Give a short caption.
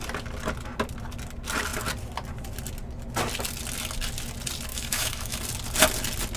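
Hands opening a Panini Select hanger box of football cards and unwrapping the plastic-wrapped card pack inside: irregular crinkling and tearing of the wrapper, with a few sharp clicks as the cardboard box is handled.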